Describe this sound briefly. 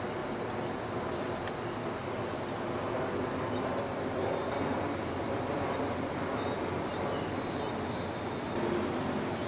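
Steady drone of the diesel-electric Jumbo Mark II ferry Wenatchee's engines across the water, mixed with wind and water noise.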